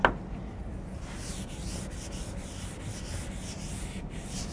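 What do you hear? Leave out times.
Felt blackboard duster wiping chalk off a chalkboard.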